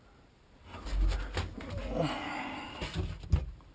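Handling noise from the camera being moved: low thumps and rustling starting about a second in, with a few sharp knocks near the end.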